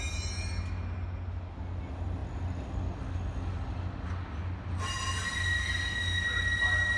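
Steel wheels of Caltrain bilevel passenger cars squealing on the rails as the train rolls slowly, over a low rumble. A high squeal fades out about half a second in, and a new, steady squeal starts about four and a half seconds in and grows loud.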